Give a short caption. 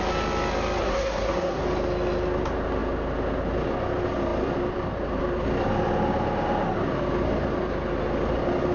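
Heavy machinery engine running steadily.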